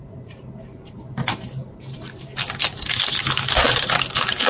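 A foil trading-card pack crinkling and rustling as it is torn open and handled, starting about two and a half seconds in, with a couple of louder knocks near the end.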